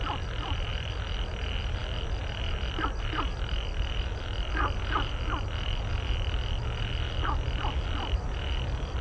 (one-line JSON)
{"title": "Dazhuwei, Tamsui Dist., New Taipei City - Frog chirping", "date": "2012-04-19 19:40:00", "description": "Frog calls, Beside the river, traffic sound\nSony PCM D50", "latitude": "25.14", "longitude": "121.46", "altitude": "3", "timezone": "Asia/Taipei"}